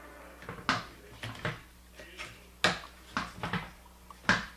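Hard plastic clicks and knocks as the battery holder of a Kohler LED nightlight toilet seat is handled and pressed into the seat's plastic hinge on the ceramic bowl: a string of sharp knocks, the loudest about one, three and four and a half seconds in.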